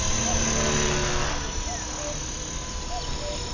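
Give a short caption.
Electric 450-size RC helicopter flying overhead, a steady motor-and-rotor whine.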